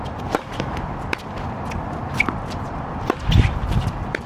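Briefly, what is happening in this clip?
Tennis rallies on a hard court: a tennis ball struck by rackets and bouncing, sharp hits at irregular intervals, with shoe scuffs on the court surface.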